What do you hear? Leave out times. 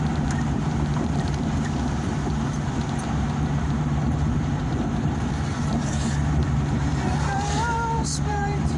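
Steady engine and road noise heard from inside the cab of a moving vehicle, a constant low hum under a broad rushing drone.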